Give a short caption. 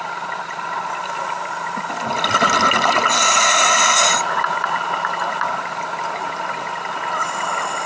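Scuba diver breathing through a regulator underwater: short hisses of inhalation and two longer, louder rushes of exhaled bubbles, with a few sharp clicks.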